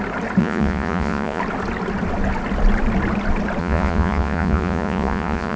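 Water rushing onto the wooden paddles of a Shetland click mill's horizontal waterwheel as it turns, a steady splashing rush with a low steady hum underneath.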